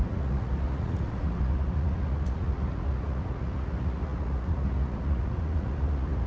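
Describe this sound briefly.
Steady low rumbling outdoor noise: wind buffeting the microphone over water flowing out below a hydroelectric dam. A couple of faint ticks come through it.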